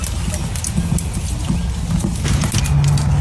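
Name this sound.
grill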